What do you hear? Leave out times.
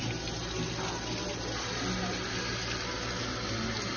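Tap water running steadily onto the lid of a pressure cooker standing in a stainless steel sink, cooling it so the pressure inside drops before it is opened.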